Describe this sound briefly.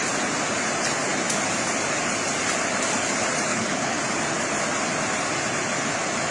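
Steady rushing of water with an even hiss that does not change, and a few faint clicks.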